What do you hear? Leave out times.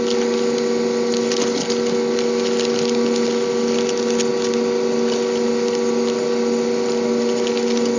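A steady hum of a few held tones, with faint scattered clicks and rustles from paper pages being handled.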